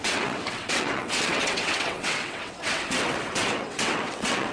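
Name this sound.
demolition banging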